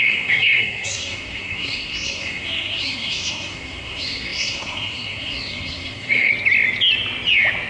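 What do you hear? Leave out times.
Small songbirds chirping and singing, many quick rising-and-falling calls overlapping.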